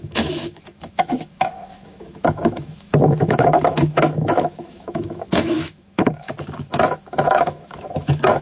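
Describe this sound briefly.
Cordless impact driver backing out the star-bit screws on a Stihl TS 400 cut-off saw's water fitting and recoil cover. It runs in about five short rattling bursts, with sharp clicks of screws and parts being handled between them.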